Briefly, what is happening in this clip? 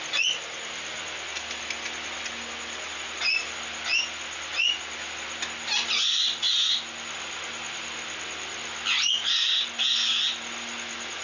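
Short, high bird-like chirps in little runs.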